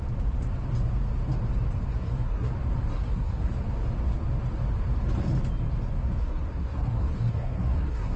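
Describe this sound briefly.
Kanazawa Seaside Line rubber-tyred automated train running along its guideway.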